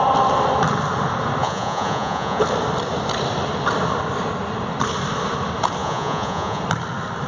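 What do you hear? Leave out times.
Basketball bouncing and being caught on an indoor court floor.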